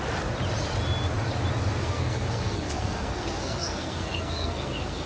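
Outdoor ambience of motor-vehicle traffic: a low steady rumble, strongest in the first few seconds, with short high chirping calls scattered through it.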